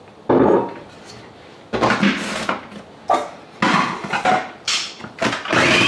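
Plastic lid and pusher of a food processor knocking and scraping as they are fitted and twisted into place on the bowl, after a single knock about half a second in. Near the end the food processor's motor starts, a steady run with a high whine, mixing cocoa into a sticky date-and-prune mass.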